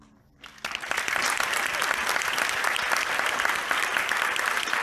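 The band's last chord fades to a brief hush. About a second in, the audience starts applauding, a dense, steady clapping of many hands.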